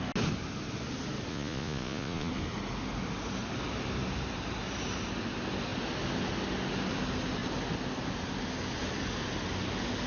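Steady street traffic on a wet road: a constant hiss of tyres on wet tarmac with vehicle engines running underneath. A brief knock a little under half a second in.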